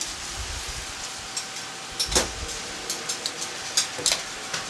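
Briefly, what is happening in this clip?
Metal spatula and tongs knocking, clinking and scraping on a steel griddle and a perforated steel tray, in irregular strikes with a few sharper knocks, over a steady sizzle and a faint steady hum.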